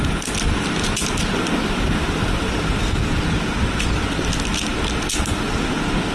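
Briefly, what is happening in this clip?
Stickerless 4x4 speed cube being turned quickly by hand: a string of irregular sharp plastic clicks and clacks as the layers snap round, during the 3x3 stage of the solve.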